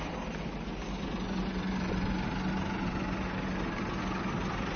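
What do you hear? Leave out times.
John Deere combine harvester's diesel engine running steadily at idle, heard up close.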